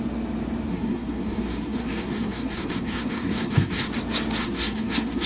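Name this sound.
paintbrush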